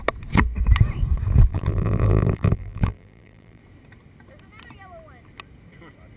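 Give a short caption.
Handling noise on a GoPro camera.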